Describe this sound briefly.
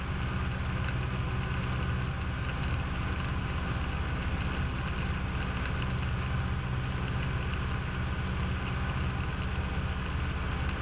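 Cessna 172's single piston engine and propeller running at a steady power setting in flight, a constant low drone heard from inside the cabin.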